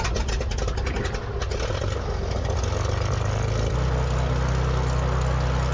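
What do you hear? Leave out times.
Small Cessna plane's piston engine starting up.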